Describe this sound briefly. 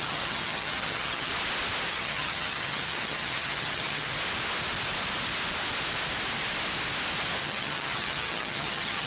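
Steady, even rushing noise of travel in a moving vehicle: wind and road noise on a phone microphone, with no change in level.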